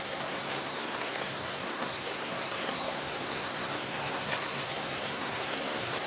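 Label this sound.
floodwater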